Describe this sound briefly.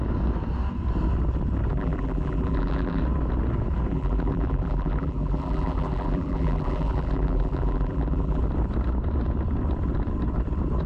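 Demolition derby muscle car's engine running loudly at close range, a steady, rough rumble that barely changes.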